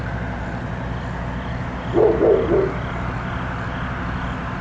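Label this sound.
dog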